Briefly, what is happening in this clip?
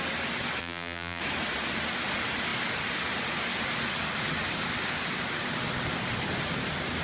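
Heavy rain pouring steadily, an even dense hiss.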